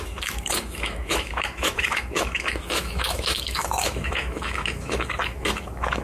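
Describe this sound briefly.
Close-miked crunching and chewing of crispy oven-roasted pepper chicken, with many sharp crunches as the coating breaks between the teeth.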